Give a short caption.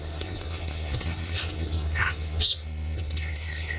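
Eurasian tree sparrows giving a handful of short, harsh chirps that sweep in pitch.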